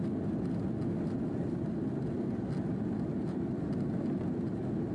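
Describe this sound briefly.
Cabin noise inside an Airbus A330-300 taxiing: a steady, even low rumble of the jet engines at taxi power and the cabin air, with no change in level.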